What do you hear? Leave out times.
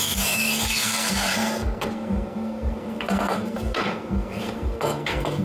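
Electric miter saw crosscutting thick red oak spoke blanks.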